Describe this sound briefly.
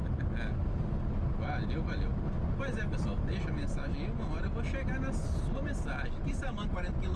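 Mercedes-Benz Atego 3030 truck's six-cylinder diesel engine and tyres droning steadily at highway cruising speed, with indistinct voices heard over it.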